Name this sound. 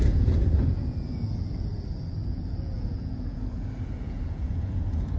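tram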